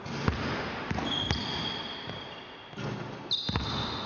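Basketballs bouncing on a wooden gym floor in a large hall: several separate thuds. Two high-pitched squeaks come through, a longer one a little over a second in and a shorter one near the end.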